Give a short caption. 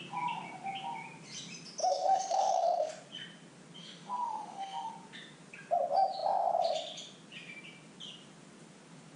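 Spotted dove (derkuku) cooing over and over.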